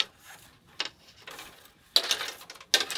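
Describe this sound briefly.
Thin bamboo strips clicking, scraping and rustling against one another as they are threaded through a woven bamboo basket, in irregular bursts with a couple of short lulls.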